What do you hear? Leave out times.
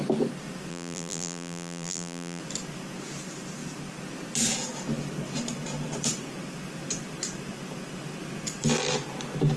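Small hardware and parts being handled on a workbench: scattered light clicks and taps.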